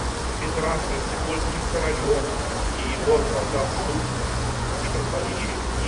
Vierchni Horad, Minsk, Belarus, at fountain
The Place of Freedom, morning mass in the church and working fountaim